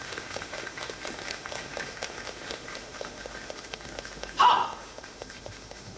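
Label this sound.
applause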